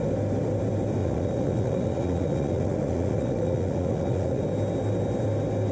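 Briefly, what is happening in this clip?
Steady in-flight cockpit noise of an A-10 Thunderbolt II: its twin turbofan engines and the airflow make a constant low drone, with a thin, steady high whine over it.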